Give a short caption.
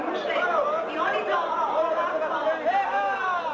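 A crowd of men talking over one another around banquet tables: dense, steady chatter with no single voice standing out.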